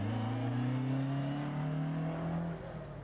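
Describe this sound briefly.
Toyota Corolla Levin TE27 rally car's four-cylinder engine revving hard on a rally stage, its pitch climbing through each gear and dropping at every shift, over several passes.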